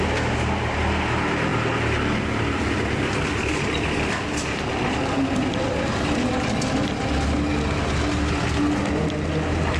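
A Mitsubishi L300 pickup's engine runs as it rolls slowly over a rough, gritty lot, with a dense rushing noise and scattered clicks and crunches. The low engine note grows stronger in the last few seconds.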